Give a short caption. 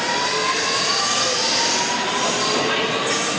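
R211 subway train pulling out of the station: the traction motors' whine climbs in pitch as it speeds up over steady rail noise.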